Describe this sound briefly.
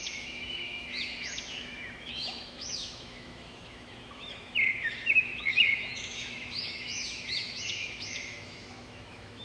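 A songbird singing.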